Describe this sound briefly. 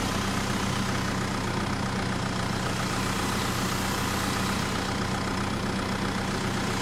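Small motor driving a spinning saw blade, running with a steady, unchanging hum.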